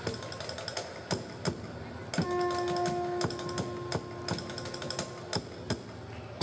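Folk string group of guitars playing a rhythmic strummed accompaniment, the sharp strums falling regularly about three times a second. A held note joins about two seconds in and lasts about three seconds.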